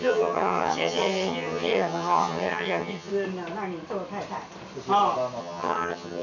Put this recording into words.
Traditional Wedding Ceremony, Sony Hi-MD MZ-RH1 +Sony ECM-MS907